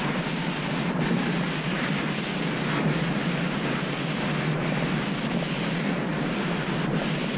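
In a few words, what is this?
cloth rubbing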